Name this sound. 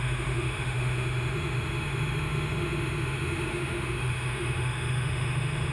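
ship engine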